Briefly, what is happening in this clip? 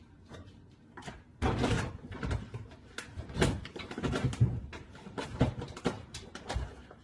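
Cat scrabbling and clambering on a microwave and an open kitchen cabinet.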